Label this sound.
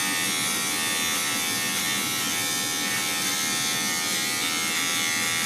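beard trimmer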